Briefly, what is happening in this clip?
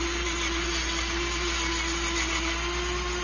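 Battery-operated electric pepper grinder running, its small motor whirring at a steady pitch as it grinds pepper.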